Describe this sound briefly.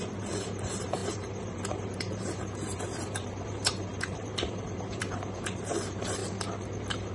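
Close-miked mouth sounds of someone eating rice by hand: irregular wet chewing clicks and lip smacks.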